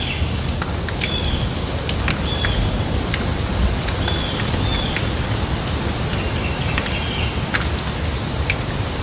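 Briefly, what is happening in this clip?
Steady low wind rush through the storm-wet woods, with scattered sharp ticks of water dripping from the leaves. A bird gives short, high, downward-sliding calls about a dozen times, in loose clusters.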